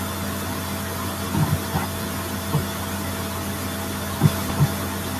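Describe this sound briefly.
Steady low electrical hum under quiet room tone.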